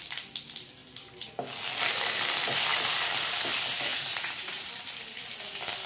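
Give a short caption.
Spices frying in hot oil in a kadai for a rasam tempering.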